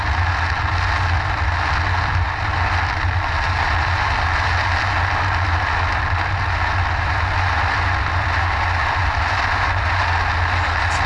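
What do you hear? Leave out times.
Steady road and engine rumble heard inside a car driving through a heavy downpour, with rain hitting the windshield and roof.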